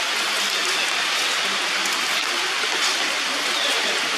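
Steady, even hissing noise with a few faint ticks, one plainer about halfway through.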